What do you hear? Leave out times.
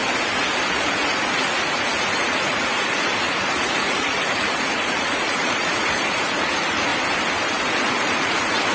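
Heavy rain falling steadily onto wet ground and puddles, a dense, even splashing hiss.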